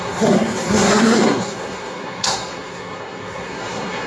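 Hydraulic paper plate making machine running, its pump motor steady underneath; a hum with a hiss swells for about a second, then a single sharp click comes about halfway through.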